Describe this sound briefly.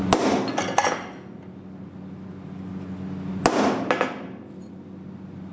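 Hammer striking a centre punch on a small steel bracket plate on a steel workbench.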